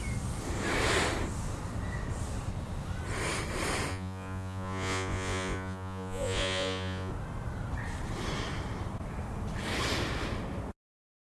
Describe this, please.
Sniffing flowers
Me smelling roses: different lengths and depths of sniffs and bird calls. Recorded with a zoom H6 recorder/ microphone on stereo. Recorded in South Africa Centurion Southdowns estate. This was recorded for my college sound assignment. Many of my sounds involve nature.
garden, roses, flower-garden, spring, birds, summer, smelling, sniffing, Flowers, field-recording, OWI, smell, nature